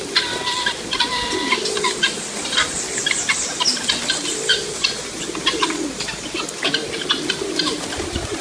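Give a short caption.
Rock pigeons cooing over and over, with many short scattered taps and clicks and a few brief high bird calls.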